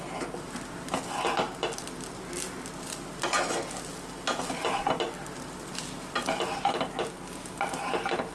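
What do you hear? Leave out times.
Spatula stirring and tossing fried rice in a frying pan.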